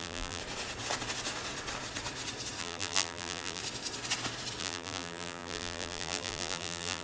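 Paintbrush scrubbing and dabbing paint onto a stretched canvas: a dry scratchy rubbing made of many small strokes, with a few sharper taps, the loudest about three seconds in and another near the end, over a steady low hum.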